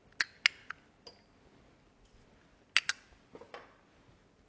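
Small glass spice bowls clinking against a glass mixing bowl as spices are tipped in. There are sharp clinks in two pairs, one near the start and one about three seconds in, with a few softer taps between and after.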